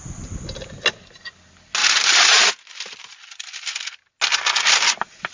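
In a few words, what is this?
paper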